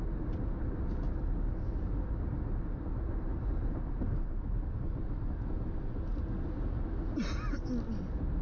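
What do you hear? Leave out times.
Steady road noise heard from inside a car cruising at highway speed: a low tyre and engine rumble.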